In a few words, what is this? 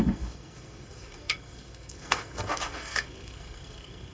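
container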